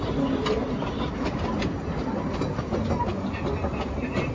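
Kerr Stuart Wren 0-4-0 saddle-tank steam locomotive running steadily on narrow-gauge track, heard from the footplate. A continuous running rumble is broken by scattered sharp clicks from the wheels on the rails.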